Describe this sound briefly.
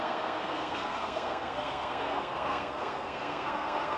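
A field of Hoosier Stock race cars running on a dirt oval, their engines a loud steady mass of sound whose pitch rises and falls as the cars accelerate and lift through the turns.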